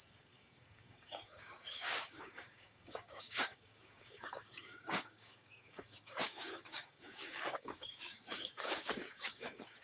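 A steady, high-pitched chorus of insects, with soft irregular crunches of footsteps on a dirt path every second or so.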